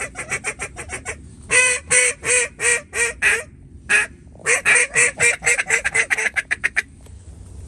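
Duck call being blown to bring ducks in: a quick run of short quacks, then several long, loud quacks, then a long run of quacks that gets faster and softer and stops about a second before the end.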